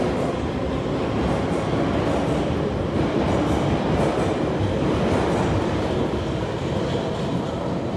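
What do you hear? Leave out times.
London Underground 1973 Stock Piccadilly line train pulling out of the platform and accelerating into the tunnel.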